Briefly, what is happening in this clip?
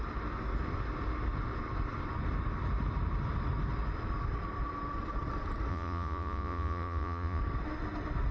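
Racing kart engine at race pace, heard from on board.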